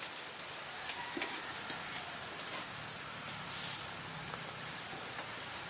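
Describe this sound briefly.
Insects chirping in a steady, high-pitched outdoor chorus.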